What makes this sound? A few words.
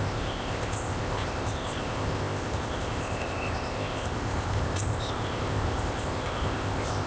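bird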